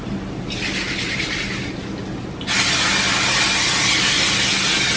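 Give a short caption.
Aerosol nonstick cooking spray hissing into a glass baking dish.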